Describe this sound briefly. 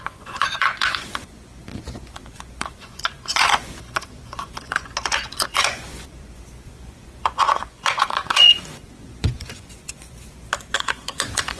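Three AAA batteries being fitted one by one into the spring-contact battery compartment of a plastic handheld thermometer. Irregular clusters of sharp clicks and rattles are separated by short silences.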